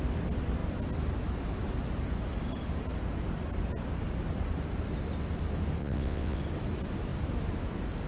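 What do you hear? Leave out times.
Forest ambience.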